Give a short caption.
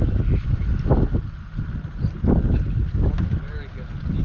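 Wind buffeting the microphone on an open fishing boat: a loud, uneven low rumble.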